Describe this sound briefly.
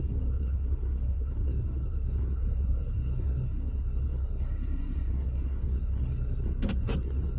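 Truck engine idling steadily, heard from inside the cab of a log truck that is being loaded.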